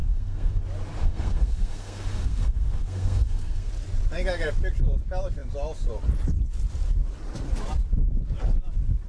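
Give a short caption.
Heavy wind buffeting on the microphone over the steady low running of a 115 hp outboard motor as the boat moves through the water.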